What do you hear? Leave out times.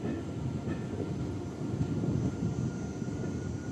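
Passenger train coaches running on the rails: a steady rumble with wheels clacking over rail joints and a faint high whine, growing gradually louder.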